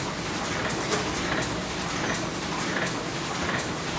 Barcelona - Petita Impremta (Small Printing Workshop)